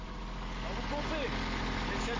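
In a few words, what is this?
boat engine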